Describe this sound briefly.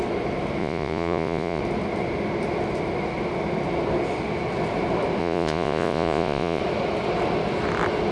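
Interior of an Alstom Metropolis C751C metro car running at speed through a tunnel: a steady rumble of wheels on rail with several level, humming tones held over it.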